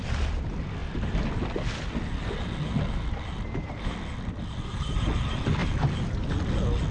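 Wind buffeting the microphone, a steady low rumble, over choppy open-ocean water splashing and slapping against a boat's hull, with scattered small knocks.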